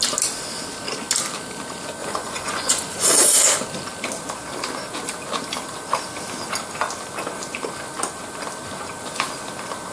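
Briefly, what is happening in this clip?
A person eating stir-fried udon noodles with chopsticks from a bowl: quiet chewing and many small clicks.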